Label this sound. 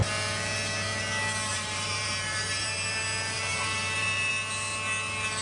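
angle grinder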